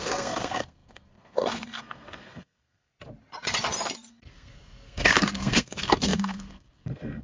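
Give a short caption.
Objects being crushed under a car tyre one after another: about ten separate bursts of cracking and crunching, among them a plastic toy bus breaking, each cut off abruptly.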